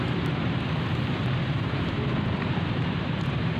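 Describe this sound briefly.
Steady, even rushing noise of outdoor background.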